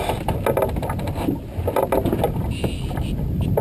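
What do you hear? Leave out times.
Wind and water noise around a small open fishing boat on the bay, with brief louder rustling spells and several sharp knocks.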